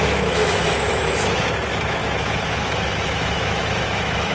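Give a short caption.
Scania R480 truck's straight-six diesel idling steadily while its JOAB hooklift arm is lowered on the truck's hydraulics.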